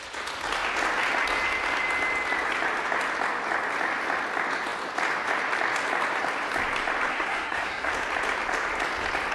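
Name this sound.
audience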